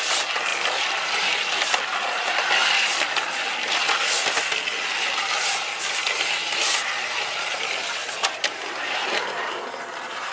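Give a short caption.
Small plastic wheels of a Playmobil toy bicycle and its child trailer rolling and rattling over a hard floor, with many small clicks.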